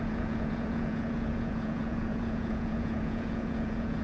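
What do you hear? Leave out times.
A large diesel engine running at a steady speed with an even drone.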